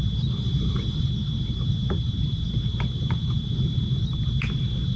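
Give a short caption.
Plastic fork clicking and scraping against an open metal tin while picking fried herring off its bones.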